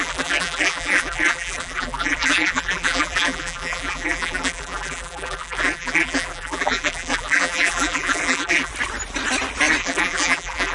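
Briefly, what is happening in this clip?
A group of ducks quacking, many short quacks overlapping in a steady, unbroken chorus.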